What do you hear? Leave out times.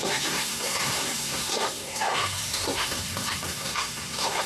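A spatula stirring and scraping chopped sweet peppers and tomato as they fry in a large aluminium pot.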